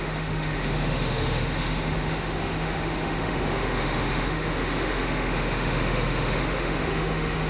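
Diesel engine of an L&T Case backhoe loader idling steadily.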